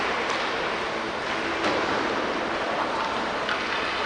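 Ice hockey rink sound during play: a steady hiss of skates scraping and carving the ice, with a few sharp knocks of sticks hitting the puck or each other.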